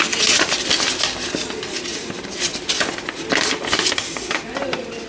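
A folded paper instruction sheet being unfolded and handled, crinkling and rustling in irregular crackles.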